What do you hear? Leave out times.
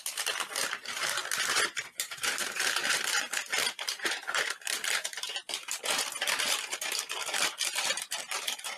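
MRE plastic and foil pouches being handled and crinkled.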